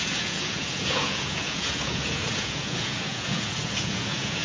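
Steady rain-like hiss of workshop machinery noise around a benchtop automatic taping machine as it wraps protective tape around a USB charger shell.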